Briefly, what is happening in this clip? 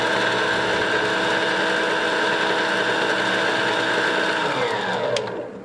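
Allett 40-volt cordless cylinder mower with its aerator cassette fitted, the electric motor spinning the tine reel while the mower stands still.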